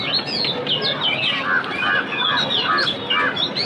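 Birds chirping in the background: short high chirps scattered throughout, and a run of evenly spaced lower notes, about three a second, from about one and a half seconds in.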